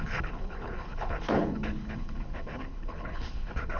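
Felt-tip marker scratching across paper in quick short strokes as words are handwritten. About one and a half seconds in there is one brief louder sound with a low steady tone.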